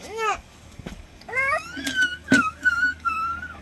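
Cat meowing: a short meow just after the start, then a longer drawn-out meow that rises and holds from about one and a half seconds in. A sharp click sounds partway through the long meow.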